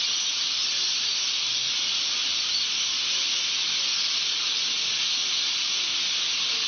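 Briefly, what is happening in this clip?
A large flock of lorikeets screeching in flight, hundreds of shrill calls merging into one steady, high-pitched din.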